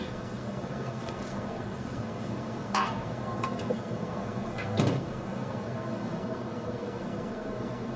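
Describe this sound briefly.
Steady low kitchen hum.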